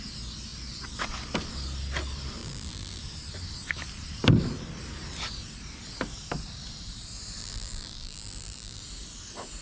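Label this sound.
spray can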